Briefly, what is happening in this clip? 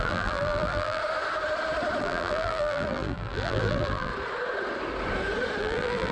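Electric dirt bike's motor whining, its pitch rising and falling as the rider works the throttle through the turns, over a rumble of wind and knocks from the rough track.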